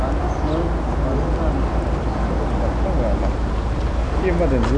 Berlin: Vermessungspunkt Friedelstraße / Maybachufer - Klangvermessung Kreuzkölln ::: 10.08.2011 ::: 10:47
Berlin, Germany, 10 August, 10:47